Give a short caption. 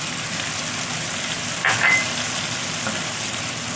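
Onion, ginger-garlic and tomato masala sizzling gently in oil in an aluminium wok, a faint steady frying hiss.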